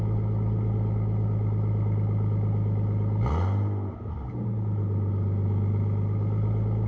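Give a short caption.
Nissan Skyline R32 GTS-t's RB20DET turbocharged inline-six cold-starting, heard at the tailpipe: the starter cranks.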